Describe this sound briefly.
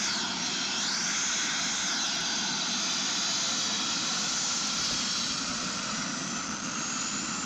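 Air ambulance helicopter on the ground with its turbine engines running loudly and steadily.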